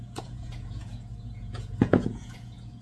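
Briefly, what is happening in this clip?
A fork spreading thick yogurt marinade over chicken pieces in a plastic tub: soft wet scraping with a few clicks and knocks against the container.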